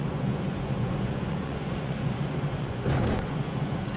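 Steady in-cabin engine and tyre noise of a Toyota RAV4 driving on a wet road, with a short, louder whoosh about three seconds in.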